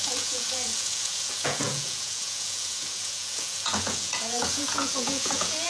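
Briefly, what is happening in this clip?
Raw chicken pieces going into hot oil and sautéed onion in an aluminium pot, sizzling loudly as they are stirred with a wooden spatula, which knocks and scrapes against the pot.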